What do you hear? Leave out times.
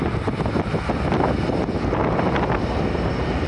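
Jet airliner engines at takeoff power.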